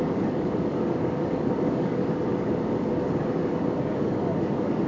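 Steady cabin noise of an Airbus A320 airliner on approach, heard from a window seat over the wing: an even rush of engine and airflow noise with a steady hum running through it.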